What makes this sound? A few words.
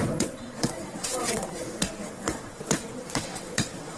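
knocking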